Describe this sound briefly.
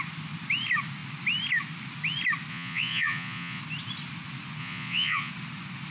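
Golden eagle chick giving a long series of high, thin food-begging whistles while being fed.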